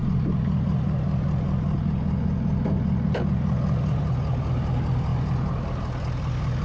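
Ford F-250 pickup's engine idling steadily with a low, even rumble, and a few light clicks over it.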